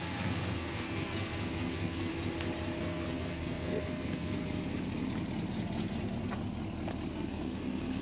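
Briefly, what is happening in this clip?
A vehicle engine running steadily.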